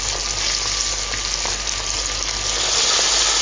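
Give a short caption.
Pieces of carp frying in hot oil in a pan.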